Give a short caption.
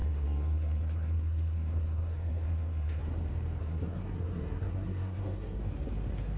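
Steady low drone of a 4x4's engine heard from its open rear bed while it drives, with wind rushing over the microphone.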